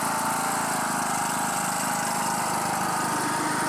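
John Deere riding lawn tractor's engine running steadily while the tractor pulls a skateboarder on a tow rope.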